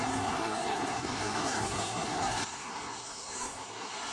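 410 sprint cars' methanol-burning V8 engines racing through a turn of a dirt oval, a loud dense roar of several cars. It eases somewhat about two and a half seconds in as the cars pass.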